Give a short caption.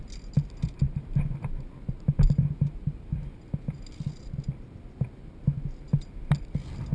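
Via ferrata carabiners and lanyard clinking and jangling against the steel safety cable as a climber moves along it, with scattered sharp clicks and dull knocks.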